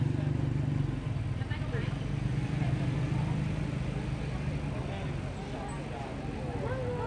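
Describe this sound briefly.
Busy street sound: a vehicle engine running with a low, steady hum, under indistinct voices of passers-by.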